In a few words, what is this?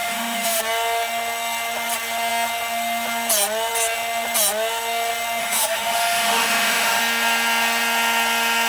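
drill bit sharpener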